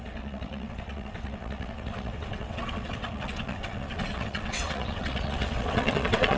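Narrow-gauge steam train approaching: the locomotive and its coaches running towards the listener, the rumble and clatter of the wheels growing steadily louder.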